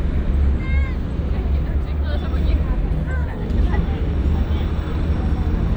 Athens, Acropolis Museum - restaurant terrace
(binaural) going outside through the restaurant on the terrace and back inside. quite a few visitors having meals/coffee. place is busy. some heavy construction near the museum. (sony d50 + luhd pm01bin)